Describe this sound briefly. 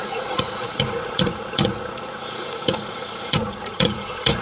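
Underwater, a hammer taps a nail into reef rock: about a dozen sharp strikes in quick succession, with a few single taps later. Scuba regulators hiss and exhaled bubbles gurgle in recurring swells throughout.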